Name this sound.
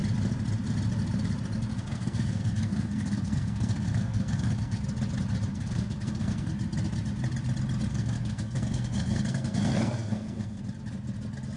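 car engine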